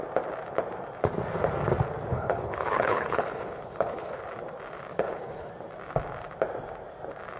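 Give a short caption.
Distant fireworks display: a steady run of sharp bangs and crackles, with heavier low booms now and then.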